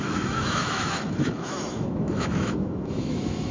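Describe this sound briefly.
Radio-controlled model wheel loader working in gravel.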